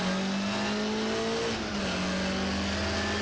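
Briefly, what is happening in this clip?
Opel Ascona rally car's engine heard from inside the cabin, accelerating hard with its note climbing and dropping back through several gear changes.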